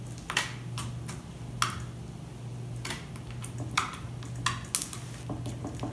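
Clear slime made with contact lens solution being stretched and pressed in the fingers, giving scattered small, sharp sticky clicks and pops, about a dozen at uneven intervals, over a faint steady hum.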